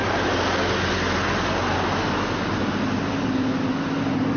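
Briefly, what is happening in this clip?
Road traffic on the bridge's roadway beside the footpath: a steady rush of passing cars.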